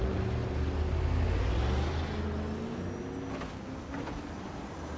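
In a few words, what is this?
truck engine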